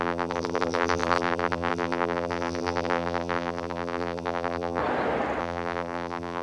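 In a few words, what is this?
ambience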